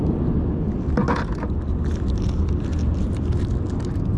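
Scrap metal pieces clinking and rattling as they are pulled off a fishing magnet, with small clicks throughout and two sharper clanks, one about a second in and one at the end, over a steady low background rumble.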